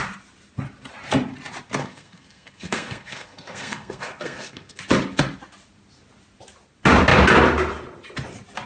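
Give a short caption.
Cardboard packaging being handled.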